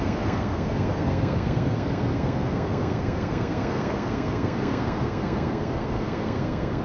crashing waves
the city, the country & me: october 5, 2010
5 October 2010, 17:01